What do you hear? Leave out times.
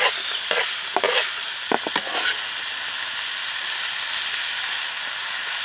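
Chicken wings and chopped vegetables sizzling in hot oil in an enamel pan.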